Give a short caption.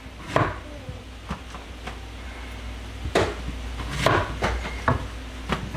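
Kitchen knife cutting Thai eggplants into quarters on a cutting board.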